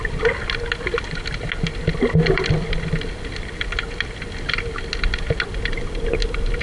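Underwater sound picked up by a snorkeller's camera just below the surface: scattered sharp clicks and crackles over a faint steady hum. There is one louder knock about two seconds in.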